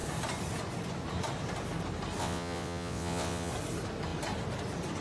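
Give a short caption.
Several automatic packaging machines running together.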